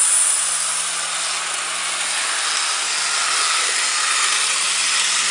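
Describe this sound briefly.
Electric model trains running on sectional track.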